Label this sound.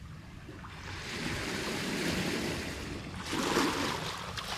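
sea waves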